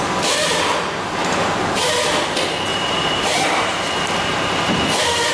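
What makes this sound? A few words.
workshop clatter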